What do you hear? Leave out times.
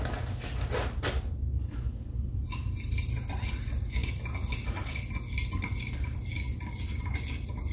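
Dye stock being stirred in a glass jar, the stirrer making a steady run of quick clinks against the glass as urea beads dissolve in the liquid.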